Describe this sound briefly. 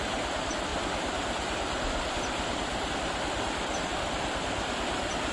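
Fast-flowing, muddy stream rushing over rocks and small rapids: a steady, even rush of water.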